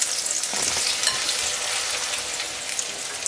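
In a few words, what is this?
frying pan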